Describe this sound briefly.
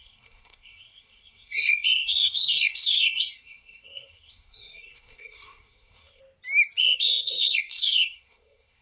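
Caged oriental magpie-robin (kacer) singing.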